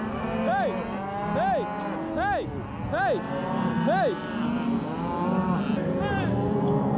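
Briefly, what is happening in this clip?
A herd of cows and calves mooing constantly, many calls overlapping one another.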